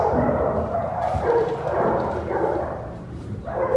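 A dog vocalising with short pitched calls through the first two and a half seconds, growing fainter near the end.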